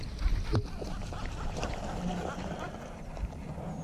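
A hooked largemouth bass splashing and thrashing at the pond surface as it is reeled in on a baitcasting rod and swung out of the water, over wind rumble on a chest-mounted microphone. A single sharp knock of handling about a second in.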